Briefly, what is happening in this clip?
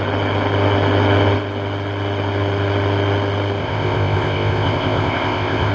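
A 1939 Mende Super MS216-W tube radio tuned between stations, giving out static over a steady low hum, with whistling tones fading in and out as the dial moves.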